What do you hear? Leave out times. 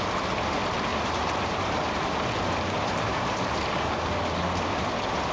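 Heavy downpour: rain falling in a steady, even hiss, a little louder for the first moment.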